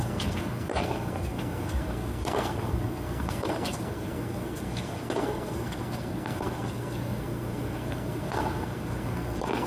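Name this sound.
tennis ball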